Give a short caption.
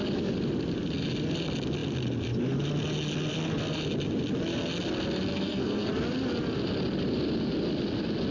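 A car's engine working hard through a slalom run, heard from inside the car. The revs climb and drop again and again through the cone sections.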